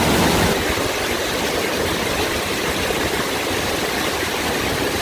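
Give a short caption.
Steady rush of a small mountain waterfall splashing into a rocky pool.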